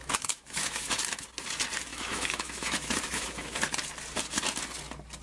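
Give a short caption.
A sheet of paper crinkling and rustling in irregular bursts as it is pushed, bent and tucked in between a circuit board and the deck chassis as insulation.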